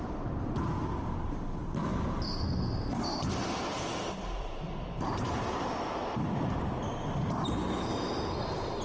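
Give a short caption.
Racquetball doubles rally.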